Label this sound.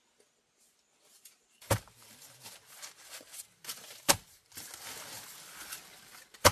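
chopping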